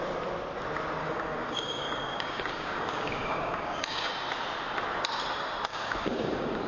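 Table-tennis balls clicking off bats and tables in rallies at several tables, a scattered series of short sharp pings over a steady background noise of the hall.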